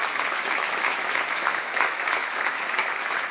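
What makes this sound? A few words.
audience applause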